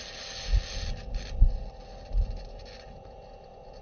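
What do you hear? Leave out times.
Audio recorded on Mars by the Perseverance rover's microphone: intermittent rough scraping and rubbing with low thuds, over steady tones.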